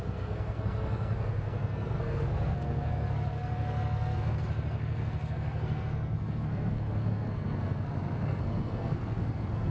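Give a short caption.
Diesel engine of a 1982 Mack R-Series truck running as it drives along, heard from inside the cab as a steady low drone.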